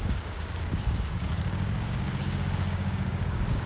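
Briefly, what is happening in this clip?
Wind rumbling on the microphone.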